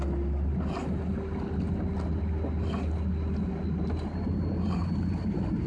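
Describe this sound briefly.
Small outboard motor running steadily.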